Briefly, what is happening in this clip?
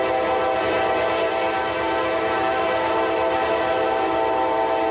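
Approaching Kansas City Southern freight locomotive's air horn blowing its grade-crossing warning.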